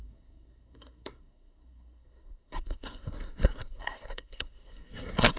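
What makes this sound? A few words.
handling noise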